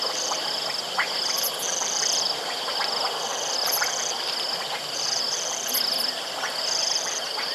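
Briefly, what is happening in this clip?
Chorus of insects.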